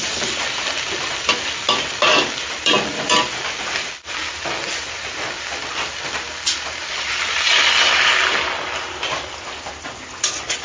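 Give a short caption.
A spatula scraping and turning taro stems and taro chunks in a wok while they sizzle in hot oil.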